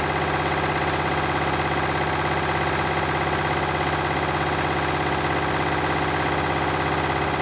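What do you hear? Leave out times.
Candy Grand'O Vita washing machine in its drain and spin programme, its drum motor running at a steady spin with a constant hum and a high motor whine.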